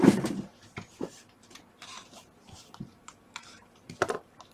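Hands handling and opening a small cardboard trading-card box. A loud rustling scrape comes just after the start, then scattered light clicks and taps, and another brief rustle about four seconds in.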